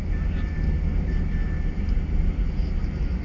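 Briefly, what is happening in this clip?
Steady low rumble of an Airbus A320 airliner taxiing, heard from inside the cabin: the jet engines at idle and the gear rolling over the taxiway.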